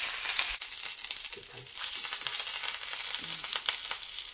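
Block of pork belly searing in oil in a frying pan: a steady sizzle with fine crackling, with a brief break about a second in.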